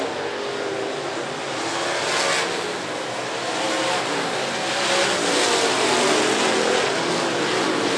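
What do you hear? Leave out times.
Several dirt-track race cars' engines running hard around the oval, their pitches sliding up and down as they lap.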